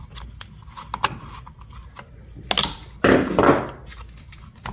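A chainsaw tool clicks and scrapes against the nuts and the plastic side cover of a Ryobi RY3716 gas chainsaw as the cover is worked loose. About two and a half seconds in there is a louder scrape and clatter as the cover shifts.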